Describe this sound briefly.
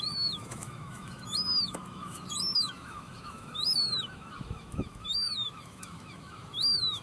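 Herring gull chick calling.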